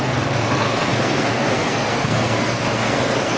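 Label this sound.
rain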